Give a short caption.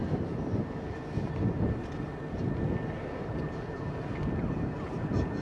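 Gusty wind on the microphone over a low, uneven rumble across the water.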